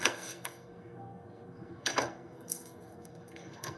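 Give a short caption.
Kitchen knife chopping a shallot on a cutting board: a few irregular sharp taps.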